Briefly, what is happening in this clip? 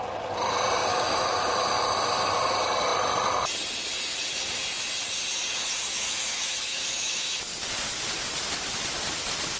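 Bench belt-and-disc sander running while the edge of a plywood disc is sanded on its spinning sanding disc, as the disc is turned to bring it down to a scribed line. The result is a steady rasping hiss that shifts abruptly in tone a few times.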